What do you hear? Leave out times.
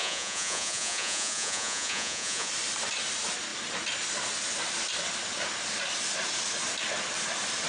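Steam locomotive pulling away from a stand.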